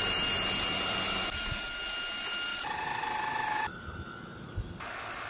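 AGARO Supreme cordless stick vacuum cleaner running: a rushing hiss with a steady high motor whine. It changes abruptly in tone and loudness several times and drops to a quieter level about three and a half seconds in.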